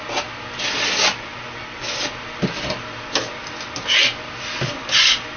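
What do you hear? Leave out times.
A trowel scraping thinset mortar across the back of a tile strip, back-buttering it, in about five short strokes. There are a few light knocks in between.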